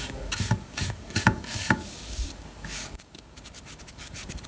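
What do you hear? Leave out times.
Bristle paintbrush stroking wet walnut wood stain onto a bare wooden board.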